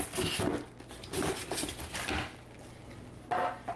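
Several short knocks and clatters, with rustling, from a cardboard box and its plastic-wrapped parts being handled while a small ice cream maker is unpacked; a sharper knock comes near the end.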